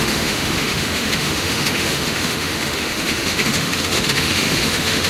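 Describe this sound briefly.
Heavy thunderstorm downpour: rain falls steadily and hard.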